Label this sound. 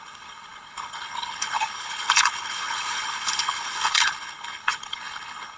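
computer mouse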